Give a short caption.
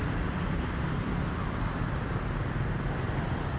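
Steady road traffic noise from cars and motor scooters passing on a city street.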